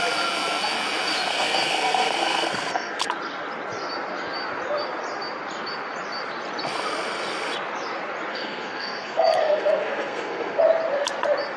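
Outdoor background with small birds chirping, then a run of short, lower calls from about nine and a half seconds in. A few sharp clicks sound over it.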